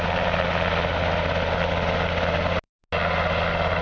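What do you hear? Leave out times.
Irish Coast Guard Sikorsky S-92 search-and-rescue helicopter hovering close by: a loud, steady drone of rotors and turbines.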